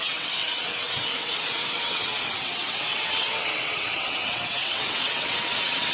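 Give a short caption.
Handheld electric angle grinder grinding steel.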